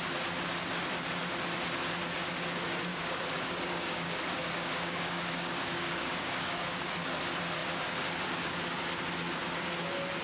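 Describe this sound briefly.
Kawasaki R211A subway train standing at the platform.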